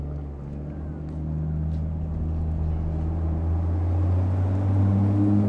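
A motor vehicle's engine running with a steady low hum, growing gradually louder as it comes closer.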